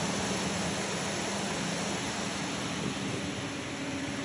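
Cementing pump truck running with its recirculating pump moving water: a steady, dense rushing noise with a low hum underneath.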